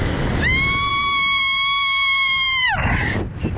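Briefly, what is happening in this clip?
A woman screaming: long, high, held screams.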